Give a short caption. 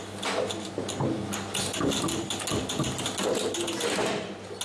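Foosball played on a Tecball table: a dense, irregular clatter of steel rods sliding and rattling and plastic figures knocking the ball, with brief lulls.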